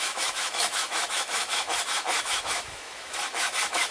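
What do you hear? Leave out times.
Folding hand saw cutting through a green bamboo pole in quick back-and-forth strokes, in two runs with a brief pause between. A stream runs steadily underneath.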